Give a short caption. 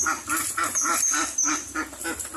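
Birds calling.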